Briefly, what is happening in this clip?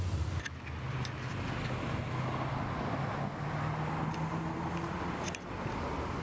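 Road traffic: a vehicle engine hums steadily.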